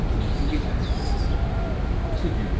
龍圖公園, Da’an Dist., Taipei City - Morning in the park
Morning in the park